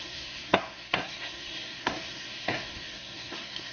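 Diced onion sizzling in hot sausage grease in a skillet, with a steady frying hiss. A knife blade stirs it, scraping and tapping against the pan with several sharp, irregular clicks.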